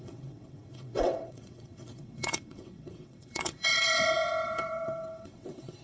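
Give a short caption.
Metal hobby-knife blade and tweezers clicking, tapping and scraping against a hard floor while picking through the charred remains of a burnt SD card, with scattered sharp clicks.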